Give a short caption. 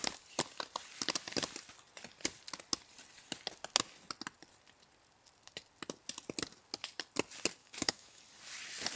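Camping gear being taken down and packed in snow: several rustling swishes and sharp knocks.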